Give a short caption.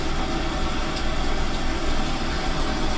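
Steady background hiss and low hum of the recording's noise floor, with no distinct event.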